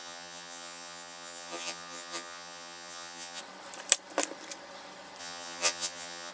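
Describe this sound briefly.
Spoon clinking and scraping against a ceramic bowl as feijoa flesh is scooped out of the halved fruit, in scattered sharp taps.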